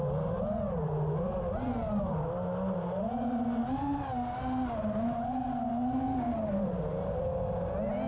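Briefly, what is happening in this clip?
Electric motor and propeller of a radio-controlled model aircraft whining steadily.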